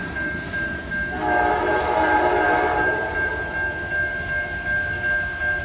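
Amtrak passenger train pulling away, its locomotive horn sounding one chord blast of about a second and a half from up ahead, about one and a half seconds in, over the low rumble of the departing cars. A steady, thin, high ringing tone runs under it.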